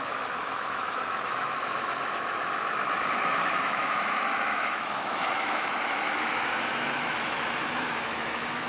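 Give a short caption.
Large farm tractor diesel engines running under way with mounted reversible ploughs.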